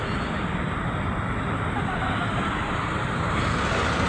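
Steady road traffic noise from cars passing on a busy city road.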